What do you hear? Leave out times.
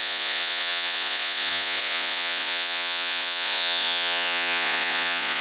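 Vintage Wolf 3/8-inch heavy-duty corded electric drill running free with no bit, its motor giving a steady high whine.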